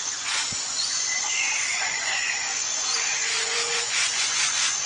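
Outdoor ambience of insects with a steady high-pitched drone and a few short bird chirps in the middle.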